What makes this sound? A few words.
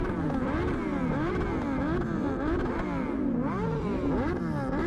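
motorcycle engine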